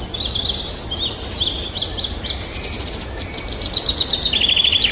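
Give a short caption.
Several songbirds singing and calling in summer woodland, with overlapping high chirps and rapid trills.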